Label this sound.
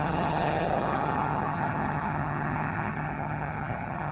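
traffic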